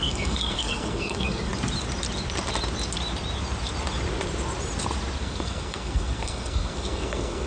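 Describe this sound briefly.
Outdoor ambience with flies buzzing and short high chirps, while a knife scrapes and cuts at a plucked duck carcass.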